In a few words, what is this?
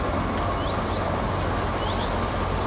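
bird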